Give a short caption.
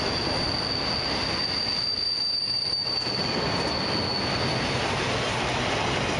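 Loaded autorack freight cars rolling past at close range: a steady rumble and rattle of steel wheels on rail.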